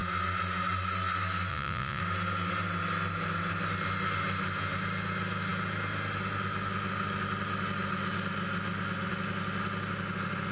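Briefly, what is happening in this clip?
Phantom quadcopter's motors and propellers, heard from the camera on board: a steady, loud buzzing hum with a high whine over it while it flies.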